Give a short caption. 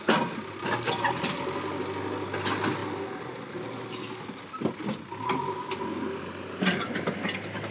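JCB 3DX backhoe loader working, its diesel engine running steadily, with the engine note wavering as the hydraulics work the arms.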